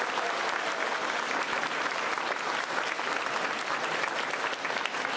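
Audience applauding steadily: a dense, even patter of many hands clapping at the end of a children's ribbon dance.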